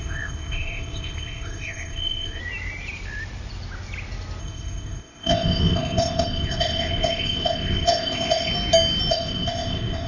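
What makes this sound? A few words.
cowbell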